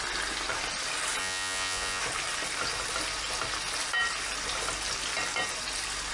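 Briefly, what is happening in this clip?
Pieces of meat frying in hot oil in a heavy pot, a steady sizzle.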